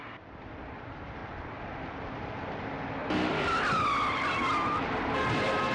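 Car tyres screeching in a skid, the squeal sliding down in pitch over steady traffic noise, starting about halfway through. It is followed near the end by a louder harsh noise.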